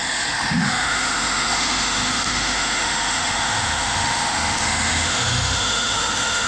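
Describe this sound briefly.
Homemade water pump driven by a 12-volt 775 DC motor, running with a steady high-pitched whine, with water splashing from its outlet pipe.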